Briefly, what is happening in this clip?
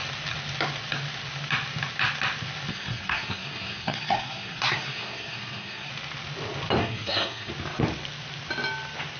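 Diced vegetables sizzling in oil in a nonstick frying pan while a metal spoon stirs them, clacking and scraping against the pan in quick runs.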